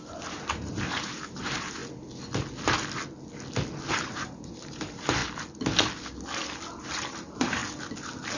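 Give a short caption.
Plastic-gloved hands kneading ground meat mixed with grated onion and spices in a glass bowl.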